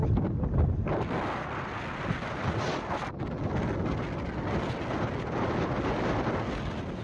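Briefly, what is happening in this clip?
Wind rushing over the microphone of a camera riding on a moving motorcycle, with the motorcycle engine running underneath.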